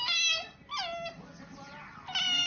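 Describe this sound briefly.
A cat meowing repeatedly: about five separate meows, each falling in pitch.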